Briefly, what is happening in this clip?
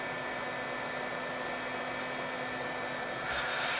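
Heat gun running at 650 °C, blowing hot air steadily into a liquid-nitrogen overclocking pot to warm it back up from full pot.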